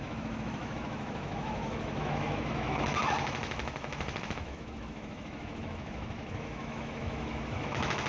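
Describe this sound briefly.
Diesel engine driving a kora-kora pirate-ship ride through an open, loud exhaust.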